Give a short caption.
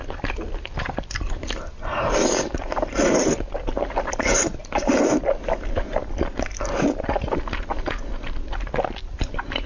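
Close-miked eating: slurping thick, sauce-coated potato-starch noodles and chewing them, with a steady run of wet mouth clicks and smacks.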